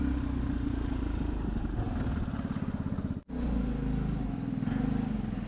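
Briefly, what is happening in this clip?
Vespa scooter's single-cylinder engine running with a steady low rumble.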